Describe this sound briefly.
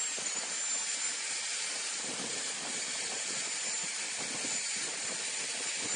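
Makita electric drill running steadily at high speed with a cloth buffing wheel in its chuck, polishing a steel cleaver blade pressed against the wheel.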